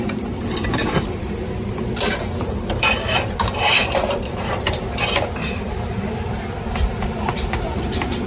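Pancakes frying in butter on an electric griddle: a steady low sizzle with scattered crackles and ticks.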